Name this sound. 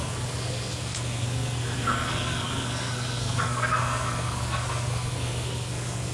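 turkey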